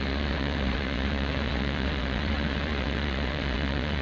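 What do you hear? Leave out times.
Engine of a heavy construction vehicle running steadily, heard from inside its cab, with a strong low drone.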